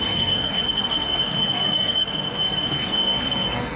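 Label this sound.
oven alarm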